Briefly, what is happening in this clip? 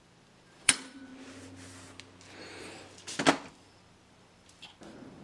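A hammer strikes a touchmark stamp on a steel nail header held in a vise, stamping the maker's mark.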